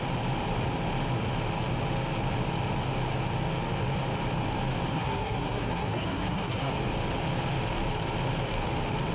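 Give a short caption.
Engines of a Skater 368 Supercat racing catamaran running steadily at racing speed, heard from inside the cockpit, with a steady rush of wind and water over the hull.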